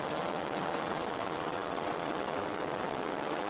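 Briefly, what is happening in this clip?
Turbocharged Rotax 914 flat-four engine of a Tandem Dominator gyroplane running steadily in cruise flight, heard from the open cockpit as a constant drone under heavy wind rush.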